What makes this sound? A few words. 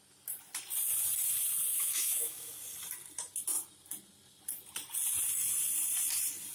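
sewing machine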